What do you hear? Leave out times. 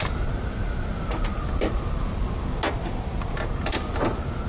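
Sharp metallic clicks and ticks from cable lugs and nuts being handled and fitted onto a power inverter's terminals, over a steady low rumble.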